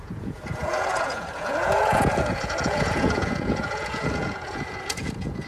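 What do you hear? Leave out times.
Playground zip line trolley running along its steel cable.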